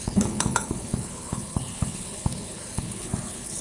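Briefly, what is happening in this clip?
Steel spatula knocking and scraping on a dosa griddle as a turmeric poli is turned and pressed while it cooks, a few sharp metal clicks over a quick, steady run of softer ticks.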